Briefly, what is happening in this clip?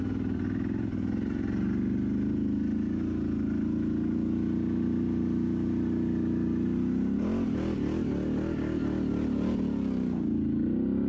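ATV engine running under way, its revs falling and picking back up several times as the throttle changes.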